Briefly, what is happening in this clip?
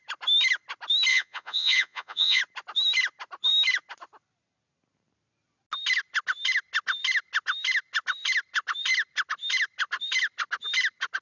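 Grey francolin calling.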